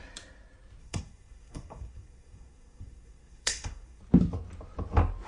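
Sharp clicks and knocks of metal parts being handled as an electric brake is worked off a mobility scooter's transaxle. The loudest click comes about three seconds in.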